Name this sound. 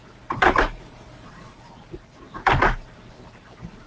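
computer mouse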